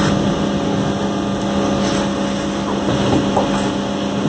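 Steady electrical mains hum, with faint scratches of a felt-tip marker drawing a line on paper.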